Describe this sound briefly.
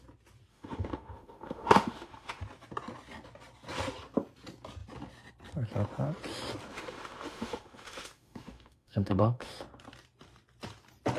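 Cardboard trading-card box being torn open, with its wrapping and foil card packs crinkling and rustling as they are handled and pulled out: irregular tearing and crinkling with sharp little clicks and taps.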